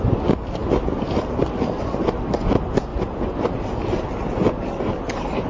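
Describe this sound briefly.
Packed snow crunching as it is bitten and chewed close to the microphone: a dense, unbroken run of crisp crunches and crackles.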